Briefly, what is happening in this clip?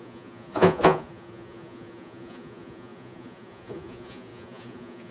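A Bowie knife driven into a tough red object on a wooden workbench.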